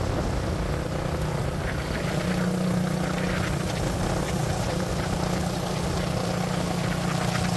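Steady engine drone with a low hum that grows stronger about two and a half seconds in.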